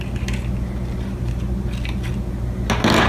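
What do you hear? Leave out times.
Handling of a cardstock shadow box and its paper ferns.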